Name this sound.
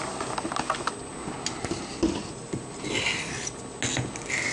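razor honing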